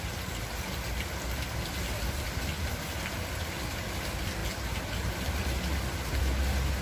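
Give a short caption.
Light rain falling steadily: an even hiss with scattered single drops.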